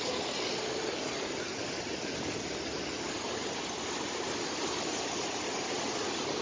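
Steady rush of muddy floodwater pouring through a channel in spate after heavy rain.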